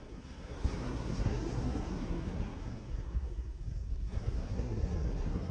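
Small surf waves breaking and washing up a sandy beach, with wind buffeting the microphone in low rumbles.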